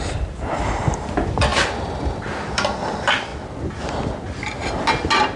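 A few scattered clinks and knocks of paint cans and tools being handled on a workbench.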